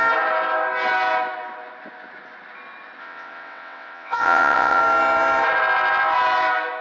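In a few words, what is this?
train horn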